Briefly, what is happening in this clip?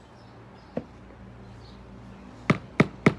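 Sharp taps of a metal garden trowel knocking against a pot while potting soil is scooped.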